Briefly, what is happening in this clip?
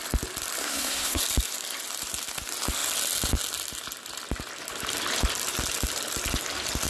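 Raw chicken pieces frying in hot oil in a karahi on a high flame: a steady sizzle with many sharp, irregular pops and crackles.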